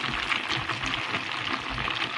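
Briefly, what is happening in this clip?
Clams sautéing in a pan with a little broth, sizzling steadily with a fine, even crackle.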